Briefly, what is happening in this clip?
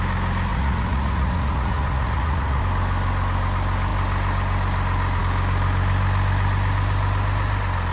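TGB 30 military off-road truck's engine runs steadily at high revs.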